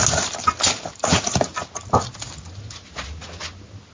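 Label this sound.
food mixing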